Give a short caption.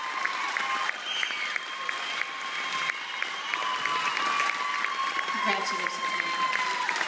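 Audience applauding and cheering an award announcement.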